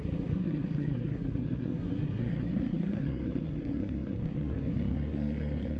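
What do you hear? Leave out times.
Trail motorcycle engine running steadily at low trail speed, with clatter from the bike bouncing over a rough, rutted dirt track, heard close up from the rider's helmet.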